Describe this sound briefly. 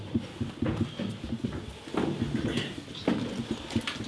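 Irregular knocks and clicks, footsteps and bumps on a handheld camera as it is carried through a dark building.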